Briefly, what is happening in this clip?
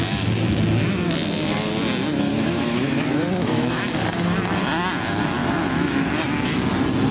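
Vintage pre-1990 motocross bikes racing on the track, engines revving up and down as they go through the gears.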